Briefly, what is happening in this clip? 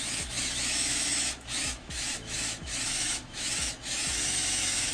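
Cordless drill run against the wall in many short trigger bursts, its motor whine rising in pitch as each burst starts and dropping as it stops.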